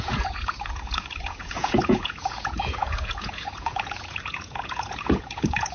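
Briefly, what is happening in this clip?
Water splashing and dripping in a shallow basin as hands work through small fish in it: a scatter of small, uneven splashes and trickles.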